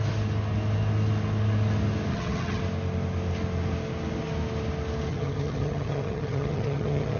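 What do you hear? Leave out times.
Caterpillar 299D compact track loader with a forestry mulcher attachment running.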